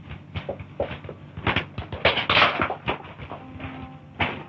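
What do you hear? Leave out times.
Scuffling of a struggle on the floor: irregular knocks, scrapes and bumps of bodies and furniture.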